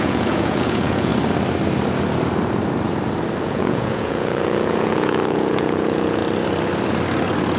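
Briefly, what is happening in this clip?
A steady stream of motorcycles, mostly Harley-Davidson V-twin touring bikes, riding past one after another, their engines running loudly with no break.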